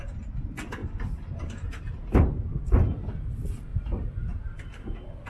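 Scattered light metal clicks and knocks as a solar panel's frame is handled and fitted onto its roof mounting rail, with two louder knocks about two and a half seconds in.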